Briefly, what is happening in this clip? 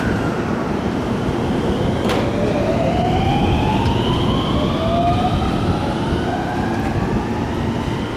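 Electric multiple-unit train pulling out of the station: its inverter-driven traction motors whine in several rising glides as it picks up speed over the rumble of the cars. Two sharp clicks stand out, and the sound fades as the train draws away.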